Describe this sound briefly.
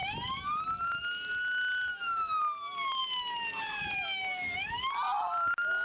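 Police siren on wail, its pitch rising quickly, holding briefly.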